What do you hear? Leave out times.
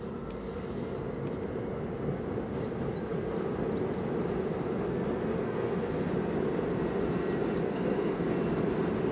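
A train led by an EMD SD40-2 diesel locomotive approaching.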